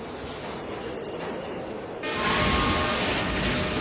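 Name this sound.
subway train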